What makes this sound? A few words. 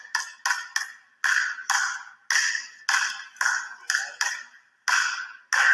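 basketball dribbling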